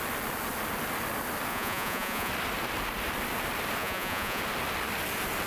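Onboard audio of a DJI F550 hexacopter in flight: a loud, steady rush of propeller wash and wind over the GoPro's microphone, which buries the steady hum of the motors.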